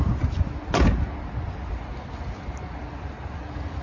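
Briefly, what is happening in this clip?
Audi A3 Sportback hatchback tailgate being shut.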